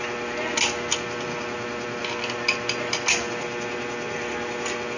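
A few light metallic clicks as a small gear and bearing are handled and fitted on the end of a copier roller, the loudest about three seconds in, over a faint steady hum.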